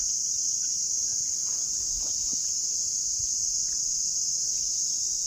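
A steady, high-pitched insect chorus, an even unbroken buzz.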